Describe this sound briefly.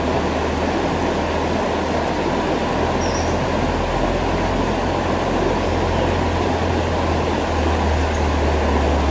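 Steady rushing of a shallow river running over rocks, with a low rumble underneath that swells and fades.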